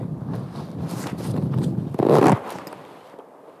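Rustling and scraping close to the microphone, growing to one short, loud scrape a little over two seconds in, then stopping.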